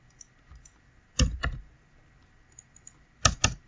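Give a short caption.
Typing on a computer keyboard.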